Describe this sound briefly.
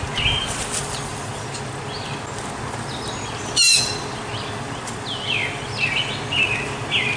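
Small birds chirping and calling over a steady low hum of outdoor background noise.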